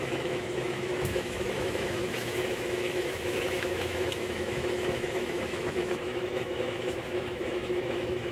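A steady mechanical hum, with one faint click about a second in.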